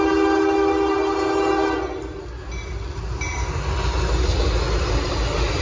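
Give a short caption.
A first-generation Nathan K5HL five-chime air horn on a CSX ES40DC locomotive sounding for a grade crossing.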